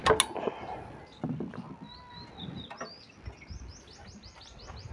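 A few sharp metallic clinks and knocks from a spanner on the valve rocker gear of a Powertrac 439 DS tractor's diesel engine, the loudest just after the start. Birds chirp in the background, with a quick trill near the end.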